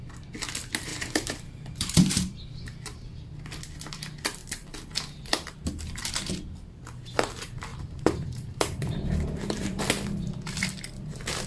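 Brown paper tape crinkling and tearing as it is picked and peeled off a cardboard tube by hand: irregular crackles and scratches, with a louder tear about two seconds in.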